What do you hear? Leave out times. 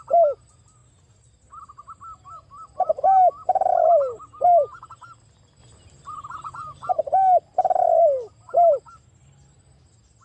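Spotted dove and zebra dove cooing together.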